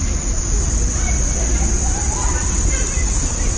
Lyon, Rue Chaziere, at the Villa Gillet
Children playing, insects.